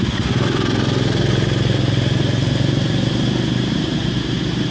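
A motor vehicle's engine running close by, strongest about a second in and then slowly fading away, as if the vehicle is passing.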